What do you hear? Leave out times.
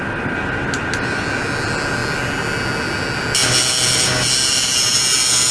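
Electrical buzzing with hiss from ultrasonic test equipment on a lab bench.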